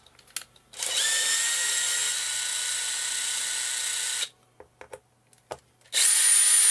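Cordless drill-driver backing a screw out of a rubber-and-plastic fin foot pocket. It gives a short blip, then a steady run of about three seconds whose motor whine rises as it spins up. After a few small clicks comes a second, louder run of about a second near the end.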